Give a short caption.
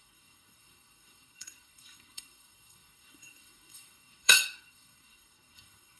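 Fork and spoon clicking and scraping against a plate while eating: a series of light scattered clinks.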